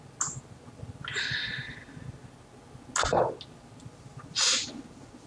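Mostly quiet room with a few small sounds: a faint click near the start, two short soft breaths or sniffs, and one sharp knock a little over three seconds in.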